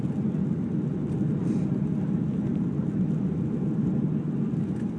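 Boeing 737-400 cabin noise on final approach, heard from a window seat: a steady low rumble of engines and rushing air.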